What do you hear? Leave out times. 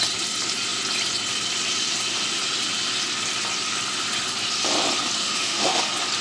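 Melted butter sizzling steadily in a saucepan as sliced hot dog rounds are dropped into it, with a few brief louder bursts as more pieces land.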